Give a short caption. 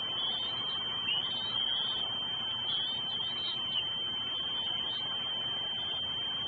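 A steady high-pitched whine runs without a break over a constant hiss in the nest cam's audio. Faint short chirps come and go through it.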